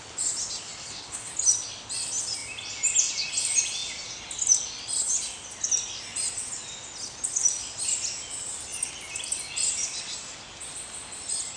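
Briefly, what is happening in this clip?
Several songbirds singing and calling together, a dense run of quick high chirps and trills, over a steady background hiss.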